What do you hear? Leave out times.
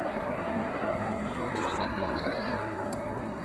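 Airbus A300-600ST Beluga's jet engines heard from the ground as the aircraft flies overhead and away: a steady, even jet noise with a faint low hum.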